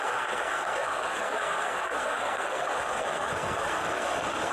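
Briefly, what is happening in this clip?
Clear mountain stream running over stones: a steady rush of flowing water.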